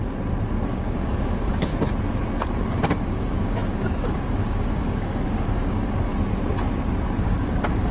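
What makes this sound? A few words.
knife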